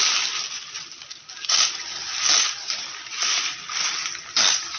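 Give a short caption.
Rustling and crackling of coconut palm fronds being handled and dragged over dry leaf litter.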